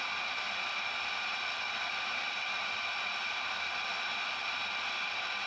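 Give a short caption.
Dental LED curing light running, its small cooling fan giving a steady whir with a high whine.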